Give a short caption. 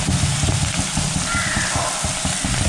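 Masala-coated soya chunks deep-frying in hot oil in a pan: steady sizzling with frequent small crackles and pops.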